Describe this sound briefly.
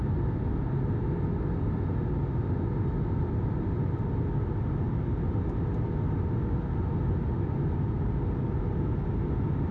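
Steady engine and rushing-air noise inside a jet airliner's cabin at cruise, beside a wing-mounted turbofan engine, with a constant hum running through it.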